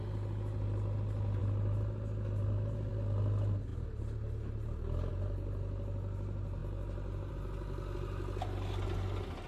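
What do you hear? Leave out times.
Diesel engines of a JCB 3DX backhoe loader and a tractor running steadily as the loader works, with the low hum shifting in level several times.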